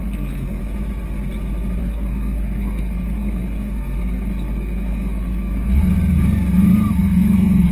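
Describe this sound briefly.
Kawasaki sport motorcycle engine under way.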